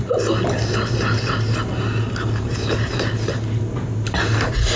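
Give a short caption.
Wet mouth sounds of eating a whole cooked octopus: chewing, sucking and lip-smacking on the soft flesh, with scattered small clicks and smacks.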